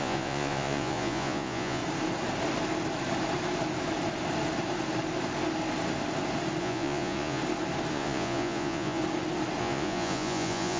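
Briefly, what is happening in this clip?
Elgin Whirlwind MV vacuum street sweeper on a 2006 Sterling truck running, making a steady loud mechanical drone with a held whine from its diesel engines and vacuum fan.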